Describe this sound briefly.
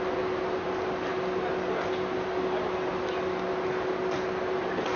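A steady mechanical hum with a constant mid-pitched tone over a noisy background, broken by a few short sharp knocks.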